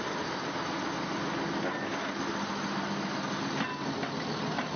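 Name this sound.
train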